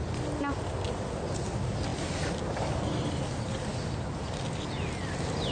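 Steady low rumble of open-air background noise. A few short, falling bird chirps come near the end.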